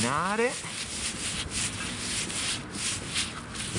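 Gloved hands rubbing dry spice rub into a raw flank steak on a plastic cutting board: quick, repeated scrubbing strokes of glove over meat.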